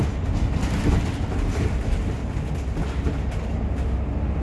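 Passenger-cabin noise of a city bus on the move: a steady low engine and road rumble, with scattered light rattles and clicks from the cabin.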